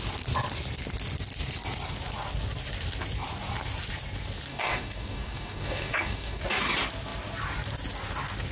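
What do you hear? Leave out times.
Open fireplace fire crackling and sizzling steadily as wood logs and a pair of trail running shoes burn, with a few louder pops.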